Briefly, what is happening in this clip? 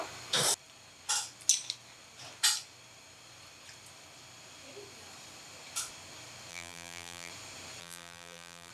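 Stainless steel chopsticks clicking and scraping against stainless steel noodle bowls and dishes while cold noodles are eaten, with scattered light clinks and a few brief louder eating sounds.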